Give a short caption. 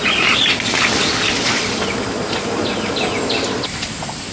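Insects buzzing, with many faint scattered clicks.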